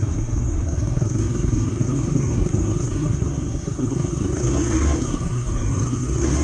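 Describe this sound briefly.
Yamaha TT-R125's single-cylinder four-stroke engine running under way, heard from the bike itself. Its pitch rises and falls with the throttle.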